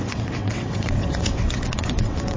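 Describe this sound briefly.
Foil trading-card pack wrapper crinkling as it is handled.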